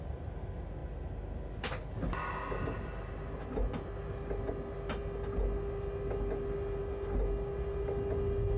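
Inside a moving locomotive's cab: a steady low running rumble with occasional wheel clicks over the rails. About one and a half seconds in comes a sharp click and a brief hiss, after which a steady mid-pitched hum sets in and holds.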